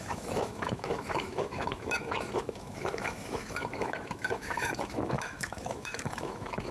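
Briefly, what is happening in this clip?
Close-miked eating of spicy seafood noodle stew.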